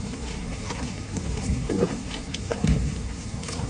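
Close-miked mouth sounds of chewing a baked lavash pie stuffed with meat, sausage and cheese: soft wet clicks, a little louder about two and three seconds in. Near the end comes a sip from a cup of 3-in-1 coffee.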